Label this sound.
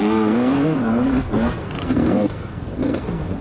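dirt bike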